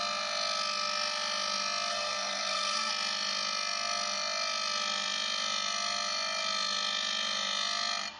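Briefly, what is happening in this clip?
WSLC-160 plastic-pipe thread-cutting machine milling a thread into a plastic pipe.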